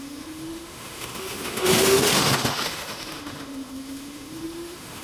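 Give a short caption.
Lego train running laps on plastic track, its electric motor whining and rising and falling in pitch.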